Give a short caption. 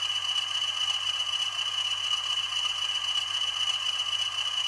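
Bachmann Class 20 model locomotive's sound decoder playing a recorded English Electric diesel engine running, through the model's small on-board speaker, with little bass and high whining tones.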